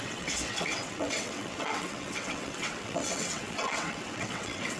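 Cashews frying in shallow oil in a non-stick pan, stirred with a wooden spatula: faint, scattered soft clicks and scrapes, some in pairs about half a second apart.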